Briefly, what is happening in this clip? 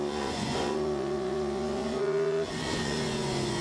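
Sportbike engine heard onboard at racing pace on a track, its pitch climbing hard under acceleration and dropping several times as it shifts and slows for corners, with wind rushing past.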